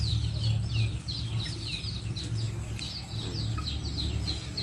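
A small bird chirping over and over in short, falling high notes, about three a second, over a steady low rumble.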